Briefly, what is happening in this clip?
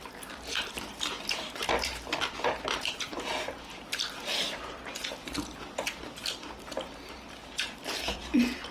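Close-up eating by hand: fingers mixing rice and egg curry on plates, with chewing and mouth smacks, heard as a quick, irregular run of small wet clicks and smacks.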